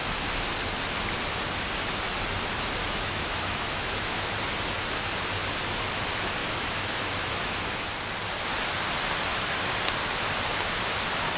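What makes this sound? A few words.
rain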